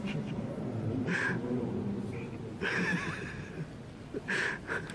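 A person close by gives a few short breathy snorts of stifled laughter at irregular intervals, over a low murmur of people in the hall.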